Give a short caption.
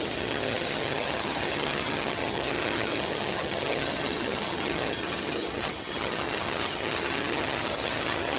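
Freight train passing through a grade crossing.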